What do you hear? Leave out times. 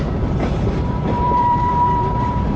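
Freight train of tank wagons rolling past, its wheels knocking irregularly over the rail joints, with short high metallic squeals coming and going several times.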